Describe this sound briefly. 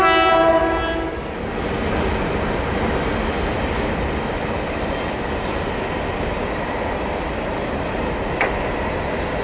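Trains running through a station: a Virgin Pendolino electric train rushes past the platform.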